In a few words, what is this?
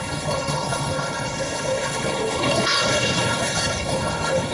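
vehicle horn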